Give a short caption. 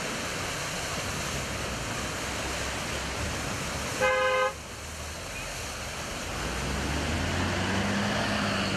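Cars driving through deep floodwater on a road: a steady rush of splashing water and tyre spray over running engines.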